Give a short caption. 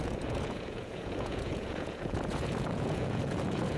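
Wind noise on the microphone mixed with the low rumble of a Blokart land yacht rolling over wet, rippled sand, with scattered knocks and rattles.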